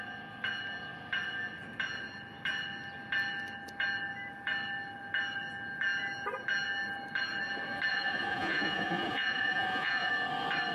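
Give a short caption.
South Shore Line electric bilevel commuter train running down the street.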